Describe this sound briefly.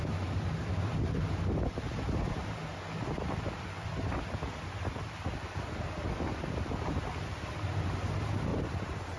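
Tour boat underway.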